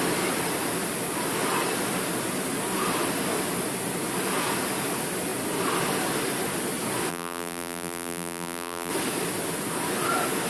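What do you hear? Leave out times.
Concept2 rowing machines' air flywheels spinning up as rowing begins.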